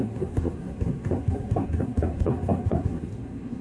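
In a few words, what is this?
spoon on glass jar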